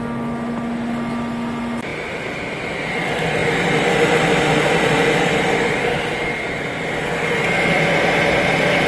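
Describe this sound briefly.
Rooftop HVAC units running.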